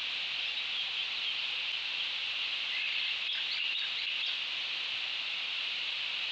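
A quick cluster of short, high bird chirps, about three to four seconds in, over a steady high hiss.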